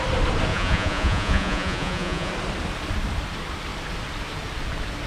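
Fountain water splashing into its stone basin in a steady hiss, over a low, uneven rumble.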